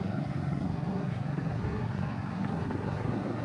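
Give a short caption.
Scania 143H tractor unit's 14-litre V8 diesel running as the truck drives past.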